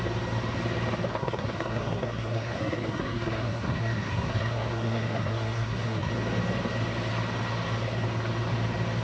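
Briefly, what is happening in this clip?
Sikorsky Skycrane heavy-lift helicopter hovering low with its snorkel dipped in a water tank, taking on water for firefighting. Its rotor and twin turbines run at a steady loud level, a deep rotor hum under a constant high turbine whine.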